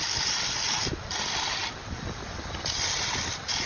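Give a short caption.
A turning tool cutting into a spinning segmented wood blank on a wood lathe, throwing off shavings.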